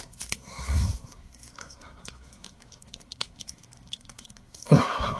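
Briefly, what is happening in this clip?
Hard plastic action-figure parts handled close up: scattered small clicks and rubbing as a ball-joint piece is pushed against its socket without snapping in.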